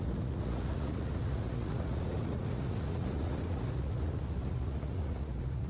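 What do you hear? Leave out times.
Steady rush of wind buffeting a camera mounted on the front of a Lamborghini Huracán at track speed, with the car's road and tyre noise underneath.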